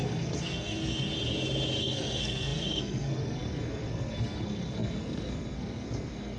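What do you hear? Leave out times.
Slow city traffic heard from inside a car: a steady low engine and road rumble.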